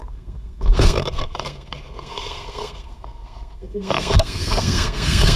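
Handling noise close to the microphone: scraping and rustling with a few sharp knocks, in two stretches, about a second in and again from about four seconds to near the end.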